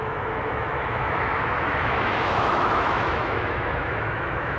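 Thai Airways Boeing 787-8 Dreamliner's Rolls-Royce Trent 1000 turbofans at takeoff power on the runway roll: a loud, steady rushing jet noise that swells a little about halfway through.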